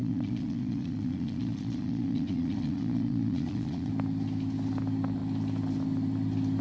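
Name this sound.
diesel locomotive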